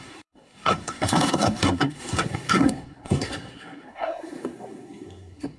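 A steel patch plate knocking and scraping against a rusty steel car frame as it is held and fitted into place: a dense run of clattering knocks lasting about two and a half seconds, then a few scattered light clicks.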